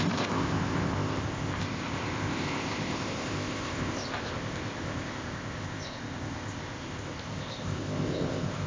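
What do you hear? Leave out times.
A motor vehicle's engine running close by.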